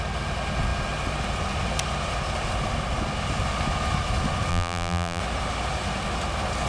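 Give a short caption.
Sugarcane harvester running as it cuts through standing cane: a steady engine drone with a steady whine above it, growing gradually louder as the machine comes closer.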